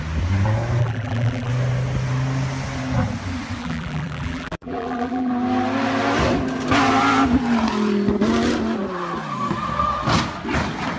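A sports car's engine running as it drives through deep flood water. After a sudden cut about four and a half seconds in, another sports car's engine revs up and down hard, with several sharp cracks and tyre squeal as it slides around a hairpin bend.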